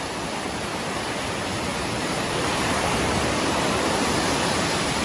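Surf breaking and washing up a sandy beach, a steady rushing noise that swells slightly louder over a few seconds.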